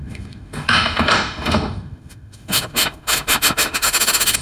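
Socket wrench on an e-bike's 18 mm rear axle nut. About half a second in there is a sharp metal click and scraping as the deep socket is fitted. Then a rapid run of ratchet clicks for about two seconds as the wrench is worked on the nut to loosen it.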